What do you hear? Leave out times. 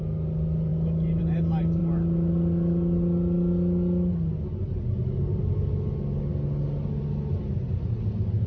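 Ferrari 365 GTC/4's V12 engine heard from inside the cabin on the move.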